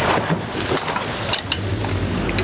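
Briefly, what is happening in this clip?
Boat engine running at idle.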